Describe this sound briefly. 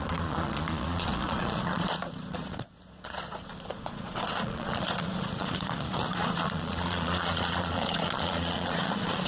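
Small toy RC truck running.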